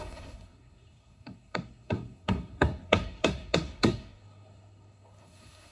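Hammer driving nails through roofing underlayment into the plywood roof deck: about eight sharp blows, roughly three a second, starting about a second in and growing louder, after a brief rustle.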